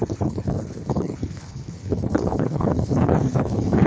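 Wind buffeting the microphone, with clear plastic bags crinkling and rustling in short bursts as roti maryam is wrapped.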